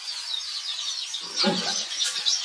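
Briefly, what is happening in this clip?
Many small birds chirping continuously in quick, high, rapid calls.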